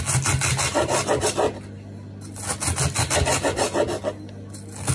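Kitchen knife chopping a leek on a wooden board: quick runs of repeated cutting strokes, several a second, broken by two short pauses.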